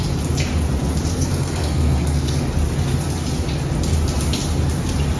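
Overhead rain shower running, water pouring down onto a person and spattering on the tiled stall, steady throughout, with a low hum underneath.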